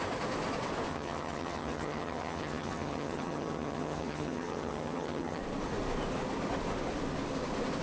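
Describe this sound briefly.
Liliputbahn miniature railway train running along the track, heard from aboard an open carriage: a steady rumble of wheels on rails with occasional clickety-clack clicks over the rail joints.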